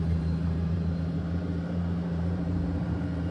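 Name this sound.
truck engine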